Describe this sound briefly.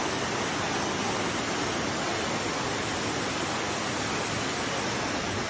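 Water rushing steadily down a rocky cascade waterfall, an even, unbroken rush.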